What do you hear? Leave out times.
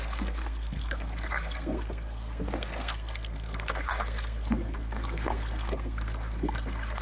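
Paddle dipping and splashing in calm river water, with drips and light sloshing at an uneven pace, over a steady low hum.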